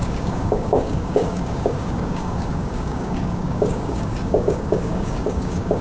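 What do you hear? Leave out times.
Dry-erase marker squeaking on a whiteboard in many short strokes as words are written, over a steady low room hum.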